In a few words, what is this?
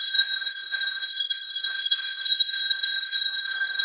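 bell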